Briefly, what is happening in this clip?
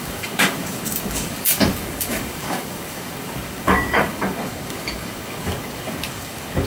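Scattered light clicks and taps at irregular intervals over a faint hiss.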